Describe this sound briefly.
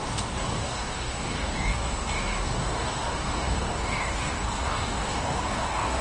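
Wind in tree leaves, rumbling on the microphone.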